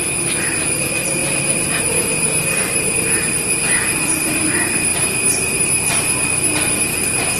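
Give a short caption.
Steady high insect drone, several tones held throughout.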